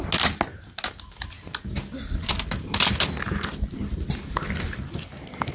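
Wire grill grates clinking and scraping against a sheet-metal brazier, a string of sharp metallic knocks with the loudest about half a second and two and a half seconds in, over crunching and rustling from the ash in the tray.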